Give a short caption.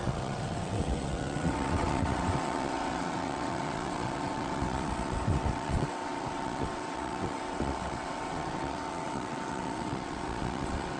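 Chrysler Crown M47S 265 cu in flathead six-cylinder marine inboard running steadily with the boat under way at speed, heard close through the open engine hatch, with wind on the microphone.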